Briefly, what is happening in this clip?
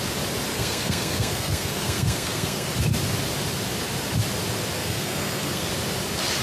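Steady hiss from the sound system of a handheld microphone, with a few soft handling bumps as the hands shift on the microphone.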